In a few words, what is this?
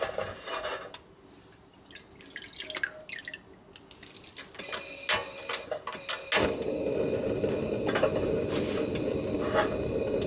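dishes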